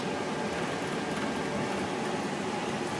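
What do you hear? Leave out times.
Steady hiss and hum of an airliner flight deck on the ground after landing: air-conditioning and equipment ventilation with engine noise underneath, and a faint steady tone running through it.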